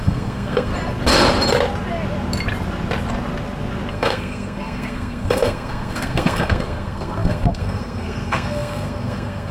Corso Roma, Serra De Conti AN, Italia - campari at caffé italia
ambience of the wooden walls small bar, people ordering some campari drinks, radio and refrigeration fans on the background.
(xy: Sony PCM-D100)
Serra De Conti AN, Italy